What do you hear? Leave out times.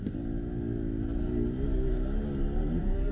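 Kawasaki KX250F four-stroke single-cylinder motocross engine under hard riding, its pitch climbing and dropping over and over as the rider opens and shuts the throttle through corners and ruts, with a steady low rumble of wind on the helmet microphone.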